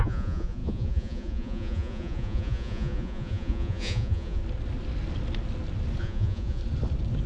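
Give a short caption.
Wind buffeting the microphone of a moving camera, a steady low rumble.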